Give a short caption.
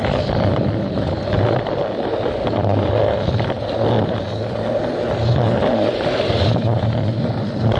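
Battery-powered Plarail toy train running steadily along plastic track: the small electric motor and gearbox hum, with sharp clicks now and then as the wheels cross the track joints, heard up close from a camera riding on the train.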